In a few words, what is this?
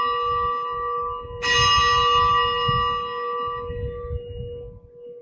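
bell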